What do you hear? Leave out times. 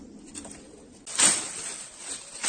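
Dry twigs and branches snapping and crackling as they are handled.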